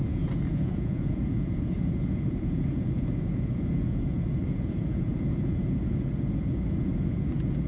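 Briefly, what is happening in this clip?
Steady low rumble of engine and airflow noise inside the cabin of a Boeing 737-800 in descent, heard at a window seat behind the wing, with a faint steady high tone over it.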